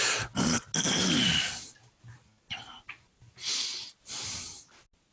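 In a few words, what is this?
cough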